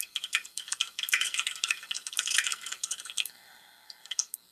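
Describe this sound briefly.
Typing on a computer keyboard.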